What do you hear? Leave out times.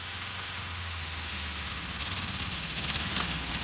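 A motor vehicle engine running with a steady low rumble and hiss.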